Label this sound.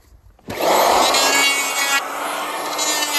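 electric planer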